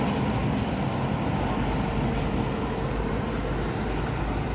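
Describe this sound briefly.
Road traffic on an expressway, with heavy vehicles going past.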